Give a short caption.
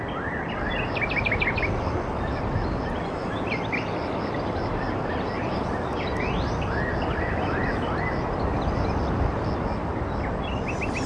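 Nature-ambience background track: birds chirping, many quick rising calls and a few short rapid trills, over a steady rushing noise.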